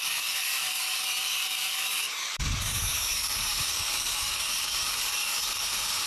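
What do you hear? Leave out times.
An angle grinder's abrasive cut-off disc cuts through steel bar, making a loud, steady grinding hiss.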